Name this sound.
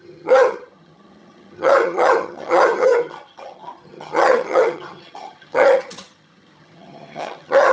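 dog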